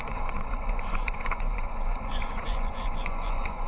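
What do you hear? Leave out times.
Wind buffeting the microphone of a camera on a bicycle speeding downhill, a steady heavy rumble mixed with road noise.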